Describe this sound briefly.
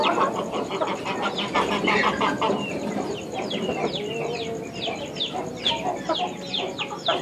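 Chickens clucking.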